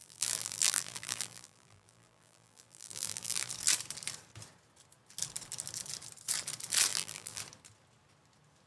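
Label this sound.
card pack wrapper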